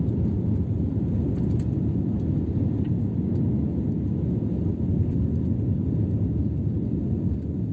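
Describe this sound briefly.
Cabin noise of an Airbus A320-family airliner's jet engines at takeoff power through the takeoff run, liftoff and climb-out: a loud, steady low-pitched noise.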